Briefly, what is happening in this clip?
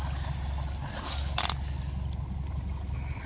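Engine of an old 1970s canal cruiser running steadily at low revs, a continuous low rumble.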